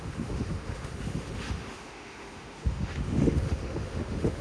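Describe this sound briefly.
Wind buffeting the microphone: a low rumble that surges in gusts and eases off several times.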